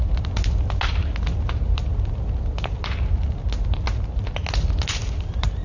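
Sparse, irregular sharp clicks and crackles over a faint low hum, with a short faint rising tone near the end.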